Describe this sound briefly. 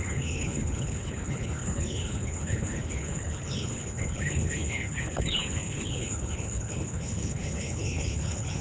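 Evening outdoor ambience.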